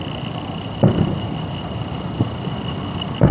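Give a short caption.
Aerial firework shells bursting about three miles away.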